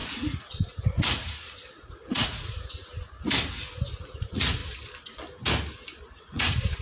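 A long wooden stick whacking a pile of dry bean plants on the ground, threshing the well-dried pods to knock the beans out. Sharp slaps come about once a second, evenly paced.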